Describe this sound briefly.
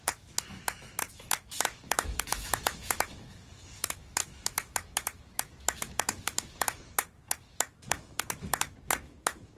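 Small audience clapping during a curtain call, the separate claps distinct and uneven rather than a dense roar of applause.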